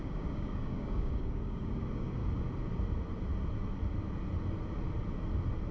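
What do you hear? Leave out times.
Steady road and engine noise inside a moving car's cabin: a low rumble of tyres and engine.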